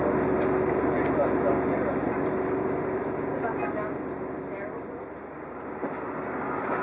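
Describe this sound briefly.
Cabin noise of a TTC Orion V city bus under way: steady engine and road noise with a constant hum.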